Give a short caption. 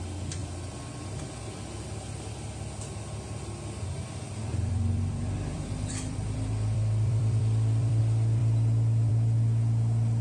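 WT3300 diesel railcar's engine pulling away from a stop.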